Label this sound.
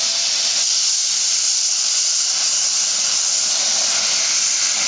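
steam train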